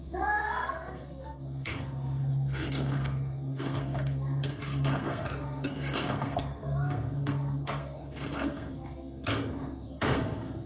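Metal ladle stirring thick dal in an aluminium pressure cooker pot, scraping and clinking against the metal sides, with several sharp clinks.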